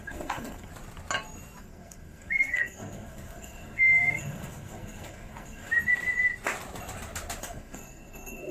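A person whistling three short, steady notes, the sort of whistle a pigeon keeper uses to call his birds; the middle note is the loudest and the last is the longest. Sharp knocks and clatter come in between, with a burst of them right after the last whistle.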